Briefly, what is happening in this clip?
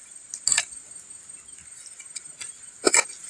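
A wooden stick scraping and knocking in loose dry soil at a fire pit, in short irregular scrapes and taps. A faint steady insect hiss runs under it, and a bird gives a few short whistles.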